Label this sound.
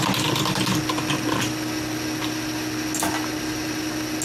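keyboard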